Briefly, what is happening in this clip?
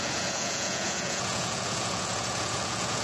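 Tractor engine driving a wheat thresher through its shaft, both running steadily.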